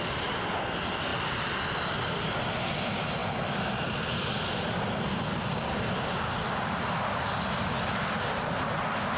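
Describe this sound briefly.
Panavia Tornado's twin RB199 turbofan engines running at taxi power as the jet rolls along the taxiway: a loud, steady high whine over a rumble.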